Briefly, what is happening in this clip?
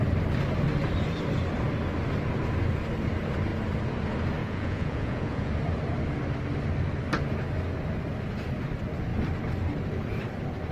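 Intercity bus running on the highway, heard from inside the cabin: a steady engine and road drone.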